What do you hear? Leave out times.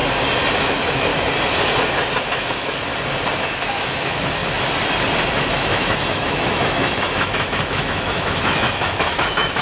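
A freight train of empty steel coal hopper cars rolling past, its wheels clacking over the rail joints in a steady run.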